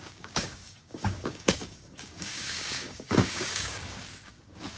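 Cardboard box and paper packing being handled and rummaged through, with a plastic bag crinkling: a rustling that swells in the middle, broken by several sharp knocks.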